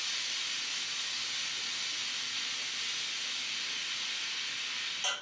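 Steam radiator hissing steadily, then cutting off near the end.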